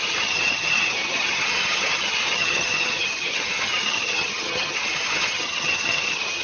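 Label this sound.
electric drill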